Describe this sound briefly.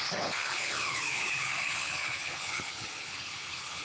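Toy quadcopter's small electric motors and propellers whining.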